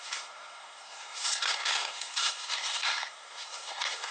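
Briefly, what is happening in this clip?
Paper seed packets and potting soil handled while sowing seeds into a tray: rustling and short crackles.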